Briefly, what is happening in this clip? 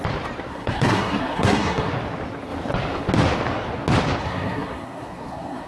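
Aerial firework shells bursting: a string of sharp bangs, each trailing off in a rolling echo, about eight in all, irregularly spaced.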